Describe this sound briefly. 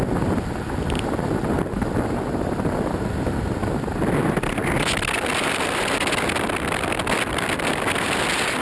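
Wind buffeting the microphone of an action camera on a moving road bicycle: a loud, steady rush that swells and eases a little.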